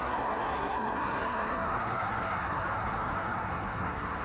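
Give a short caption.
Freight train's container cars rolling past on the rails.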